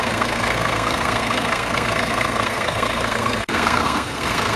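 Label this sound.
engine sound effect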